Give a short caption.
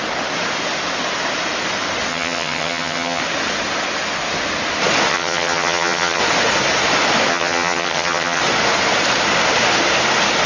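Rushing water of a rocky bush river and its small cascade, a steady rush.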